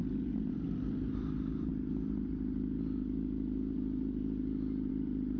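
Honda CBR600RR's inline-four engine running at a steady, unchanging pitch while the bike is ridden.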